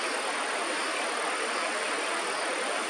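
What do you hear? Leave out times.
Steady, even rushing noise of flowing river water, with a thin high steady tone above it.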